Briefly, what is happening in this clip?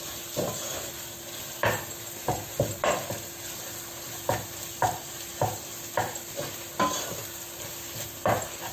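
Wooden spoon stirring and scraping a thick roux of flour, fat, scallion and ham in a stainless steel pot, knocking against the metal at irregular intervals over a faint steady sizzle as the flour cooks in the fat.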